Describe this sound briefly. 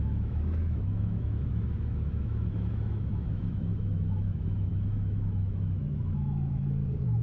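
Side-by-side UTV engine running under way, its pitch rising and falling as the throttle changes.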